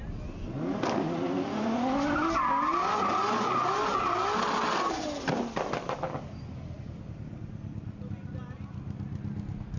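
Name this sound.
race car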